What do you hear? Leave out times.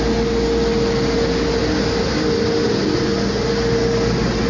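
2015 Paccar MX13 inline-six turbodiesel truck engine running steadily on a test stand, a deep rumble with a steady whine over it.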